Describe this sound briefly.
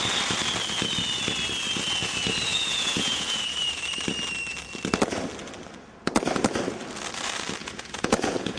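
Maximum Showtime Cat 3 combination Roman candle firework firing shot after shot.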